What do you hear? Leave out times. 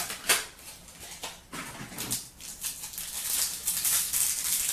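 Hockey card packs being opened and the cards handled: a run of quick clicks, taps and rustles of cardboard and wrapper.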